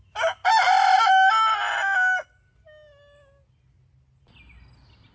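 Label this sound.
rooster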